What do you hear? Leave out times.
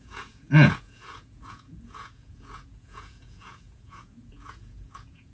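A person chewing a crunchy Fuego Takis rolled tortilla chip.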